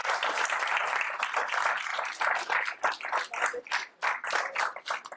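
An audience applauding, dense at first, then thinning to scattered separate claps that die away near the end.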